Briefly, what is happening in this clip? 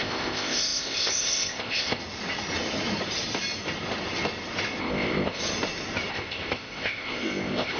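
Loaded container flat wagons of a freight train rolling past, their wheels clattering over the rail joints in a steady stream of clicks.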